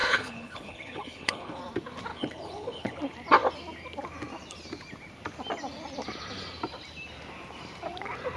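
Domestic hens clucking softly at close range, with scattered short calls and a few sharp clicks.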